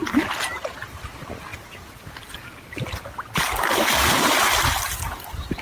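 Hooked king salmon splashing at the water's surface as it fights the line, a loud splash lasting about two seconds a little past the middle, with a smaller stir of water earlier.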